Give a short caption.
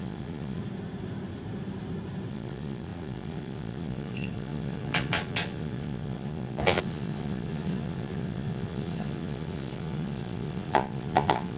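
Scattered sharp clinks of a utensil against a stainless steel bowl as starch is mixed into cooked rice, coming singly and in quick clusters of two to five, over a steady low hum.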